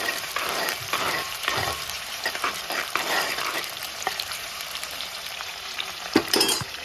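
Banana slices deep-frying in hot oil in a metal wok, sizzling steadily, while a metal ladle stirs them with repeated scrapes and clicks against the pan. One sharper clink of metal on metal comes near the end.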